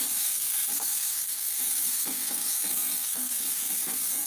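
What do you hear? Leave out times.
Chopped onions frying in hot oil in a kadhai, sizzling, with a wooden spatula stirring and scraping the pan.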